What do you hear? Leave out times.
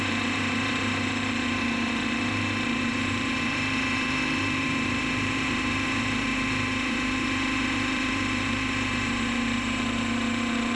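Radio-controlled helicopter's motor and rotor running steadily in flight, heard close up from a camera mounted on the helicopter itself.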